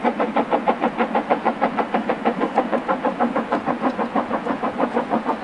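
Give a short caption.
Narrow-gauge steam locomotive working.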